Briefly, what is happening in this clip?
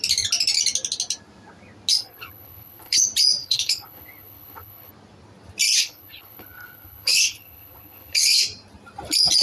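Lovebirds chirping in repeated shrill bursts, some single sharp calls and some longer chattering runs, with short quiet gaps between them.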